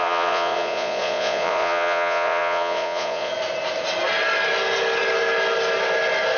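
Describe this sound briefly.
O-gauge model trains' sound systems sounding long multi-note train-horn chords, several blasts that overlap and shift in pitch, over the running noise and faint rail clicking of the moving trains.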